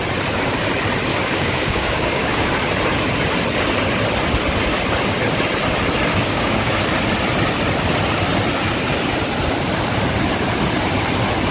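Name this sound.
waterfall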